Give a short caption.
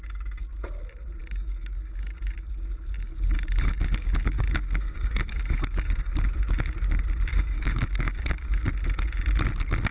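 Wind buffeting and rattling vibration on a mountain bike's handlebar-mounted action camera as the bike rides a rough dirt track.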